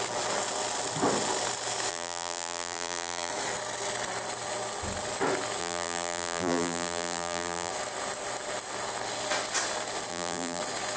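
Fiber laser deep-engraving a Mazak (zinc-alloy) buckle: a steady hiss and rasping buzz as the beam works the metal, with three short falling chirps about one, five and six seconds in.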